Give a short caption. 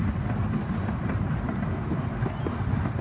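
Ride-on miniature railway train running along its track, a steady rumble and clatter of wheels on rails.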